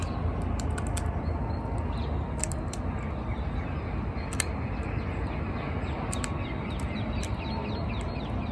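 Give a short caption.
Crow pecking food pellets from an open hand, its beak making scattered sharp clicks and taps over a steady low outdoor rumble.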